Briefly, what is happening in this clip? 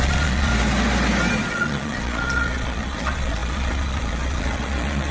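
Caterpillar 426F backhoe loader's diesel engine running and rising and falling under load.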